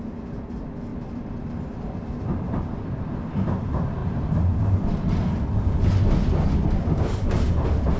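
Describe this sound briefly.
Interior sound of a Duewag/Kiepe B80D light-rail car.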